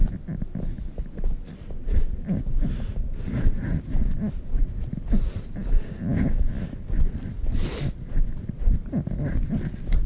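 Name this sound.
footsteps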